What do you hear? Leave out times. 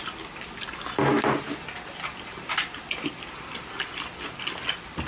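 A person eating fried chicken: chewing and small clicks of wooden chopsticks against the chicken and the dish.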